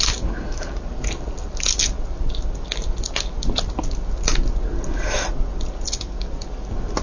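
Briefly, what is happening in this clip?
Close-miked eating of whole cooked red prawns: biting into the prawn heads, shell cracking and peeling, and chewing, heard as a steady run of short wet clicks and crunches.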